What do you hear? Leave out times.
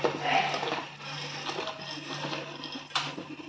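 Water boiling in a saucepan, with many small clicks and patters as broken dry Maggi instant noodles are dropped in from a plate and hit the pot and water.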